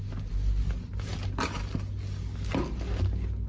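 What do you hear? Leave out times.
Paper rustling as it is folded around a toasted sandwich.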